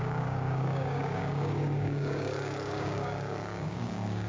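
Two pickup trucks at full throttle on a drag run, a loud steady engine drone that fades a little over the last couple of seconds as they pull away down the track.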